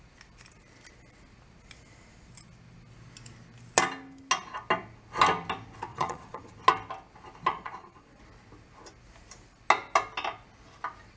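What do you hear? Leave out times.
Wrench clicking and clinking against the metal fittings of a 1937 Sears Waterwitch outboard's carburetor and fuel lines as they are loosened, in scattered clusters with quiet pauses between.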